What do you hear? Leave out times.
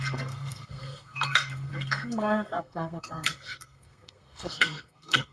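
Metal spoon and fork clinking and scraping on a plate as food is cut and scooped, in irregular sharp clicks.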